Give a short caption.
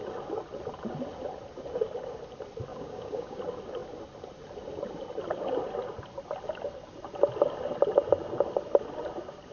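Muffled underwater noise picked up by a camera in a waterproof housing: a steady murky hum that swells and fades, with a few faint clicks and a thin high tone in the background.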